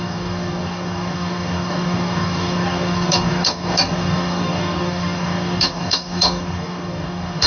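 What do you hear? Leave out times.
Hammer blows on a steel punch, driving old rivets out of an M35 2.5-ton truck's axle flange: about five bursts of three to seven quick metallic strikes.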